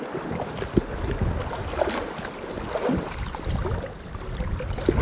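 Fast shallow river water rushing and splashing around a wading angler's legs, with irregular small splashes as a hooked trout is played close by.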